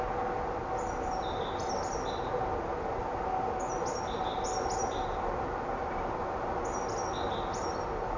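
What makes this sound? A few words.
bird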